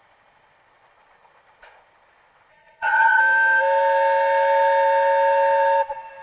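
Narrow-gauge steam locomotive blowing its steam whistle for about three seconds: a loud chord of several steady tones that slides up slightly as it starts, stops sharply and dies away over about a second. Before it, the train's running is heard only faintly.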